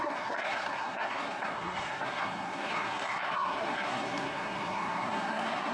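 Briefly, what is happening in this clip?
SEPTA Kawasaki trolley car rolling through a street intersection on its rails, with many sharp clicks and clacks of the wheels over the track crossing and a few brief high tones.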